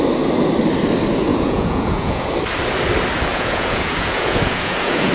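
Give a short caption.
Steady rushing noise of wind on the microphone over moving river water.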